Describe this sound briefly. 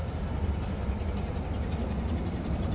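Inland boat's engine running steadily with a low drone while under way.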